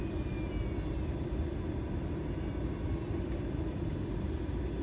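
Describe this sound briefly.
Steady cabin noise of a passenger jet descending toward landing: an even, loud rumble of engines and airflow heard from inside the cabin.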